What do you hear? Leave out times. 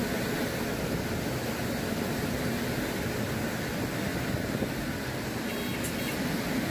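Freight train running, a steady low rumble of wheels on the track.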